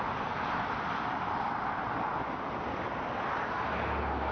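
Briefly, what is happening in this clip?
Road traffic passing on a dual carriageway.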